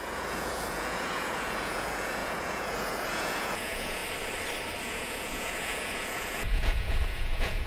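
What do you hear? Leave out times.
Handheld gas blowtorch on a gas cartridge burning with a steady hiss as its flame scorches the inside of wooden flute chambers.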